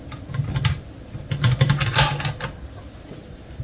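Small metal rifle parts of a Rossi 92 lever-action clicking and clattering as they are handled and fitted together, with a quick cluster of sharp clicks in the middle and the loudest click about two seconds in.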